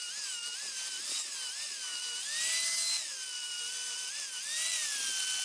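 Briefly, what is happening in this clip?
Electric angle grinder running with an abrasive disc grinding rust off a steel bench vise, its whine wavering up and down in pitch as it is pressed into the metal, over a grinding hiss.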